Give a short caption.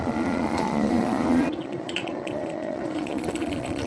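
A small motor running with a steady hum that shifts slightly in pitch, with scattered clicks.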